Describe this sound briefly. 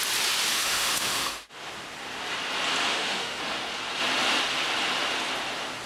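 Heavy thunderstorm rain pouring down.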